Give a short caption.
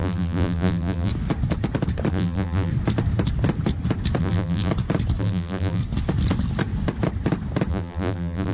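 Fireworks finale barrage.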